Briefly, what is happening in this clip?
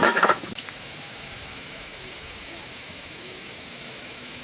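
Steady high-pitched insect chorus.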